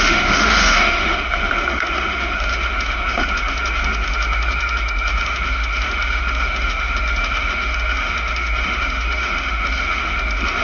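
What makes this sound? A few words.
dragster engine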